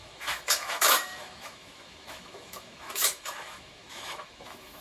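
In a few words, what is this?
shotgun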